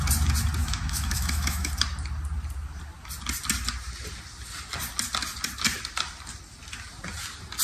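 Trigger spray bottle squirting soapy leak-detection solution in faint, quick spritzes, in several bunches, onto a pressurised engine's intake boots and pulse lines to find air leaks.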